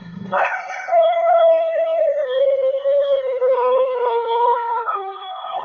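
A husky howls once, a single long howl of about five seconds starting about half a second in. It sweeps up at the start, slides slowly down in pitch, then drops off at the end.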